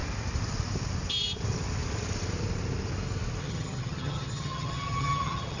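Steady low rumble of road traffic and motorcycle engines, with one short, loud, high-pitched vehicle horn beep about one and a half seconds in.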